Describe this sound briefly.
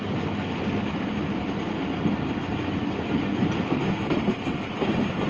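Pakistan Railways passenger train heard from an open coach window as it gathers speed: the steady rumble of steel wheels on the rails, with the clickety-clack of the rail joints running through it.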